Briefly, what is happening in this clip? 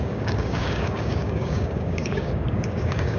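Wood fire burning in a small folding wood stove: a steady rushing noise dotted with scattered crackles and ticks.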